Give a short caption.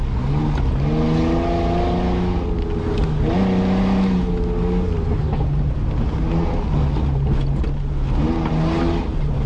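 Mitsubishi Pajero's engine heard from inside the cabin, pulling hard through mud on a forest trail, its note rising and falling several times as the throttle is worked.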